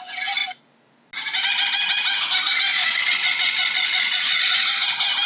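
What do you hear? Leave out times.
Laughing kookaburra calling: a dense, unbroken run of rapid repeated notes.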